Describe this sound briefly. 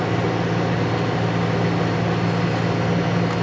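A steady low mechanical hum with no change in pitch, and a few faint clicks and taps of plastic steering-column trim being handled and fitted.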